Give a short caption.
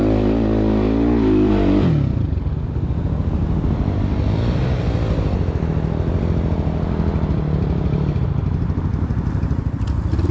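A vehicle engine running under way.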